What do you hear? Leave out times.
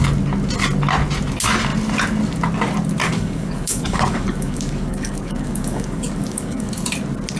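Person eating boneless fried chicken.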